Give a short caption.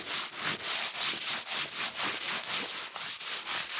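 Scrubbing on a car's surface during detailing.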